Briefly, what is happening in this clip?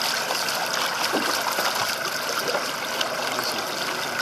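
Steady rushing and trickling of sea water against the boat's side, with splashing from a black marlin held alongside at the surface.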